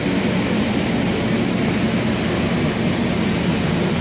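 Industrial machinery of a CNC router setup running steadily: an even rushing drone with a low hum underneath.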